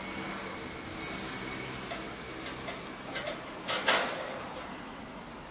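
Vintage bonnet bus engine running steadily at idle after start-up, a low even drone, with a brief louder burst about four seconds in.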